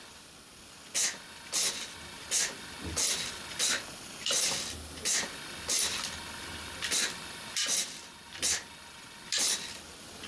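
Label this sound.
toy electric motor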